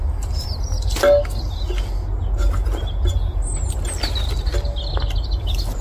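Crumpled newspaper rustling and kindling sticks being packed into a washing-machine-drum fire pit, with one sharp knock and a brief ring about a second in, as wood strikes the metal drum. Small birds chirp in the background.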